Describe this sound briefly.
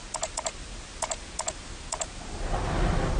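Sparse clicks from a computer mouse and keyboard while letter spacing is adjusted in layout software: about a dozen irregular clicks, some in quick pairs.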